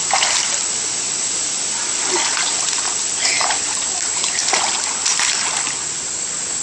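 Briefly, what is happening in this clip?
Pool water splashed by a child swimming.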